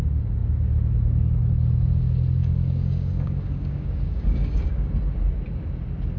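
A car's engine and tyre noise heard from inside the cabin while driving over a cobblestone street: a steady low hum that swells slightly about a second in and eases off toward the end.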